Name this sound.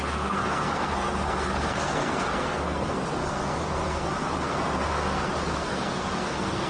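rushing noise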